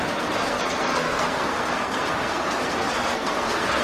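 Steady road noise inside a camping car's cab driving on the motorway: an even rush of tyre and engine noise.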